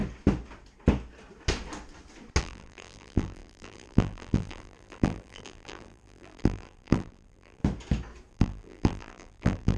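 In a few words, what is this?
punching bag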